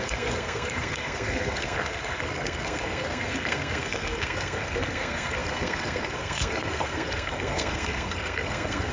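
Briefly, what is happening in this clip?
Shallow river flowing steadily, with scattered sharp clicks and scrapes from a large knife whittling a thin twig into a point.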